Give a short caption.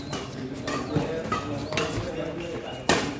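Badminton rally.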